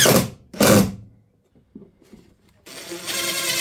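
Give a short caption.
DeWalt cordless impact driver driving screws into a plywood board, in about five short runs with pauses between them, its motor whine rising and falling in pitch within each run.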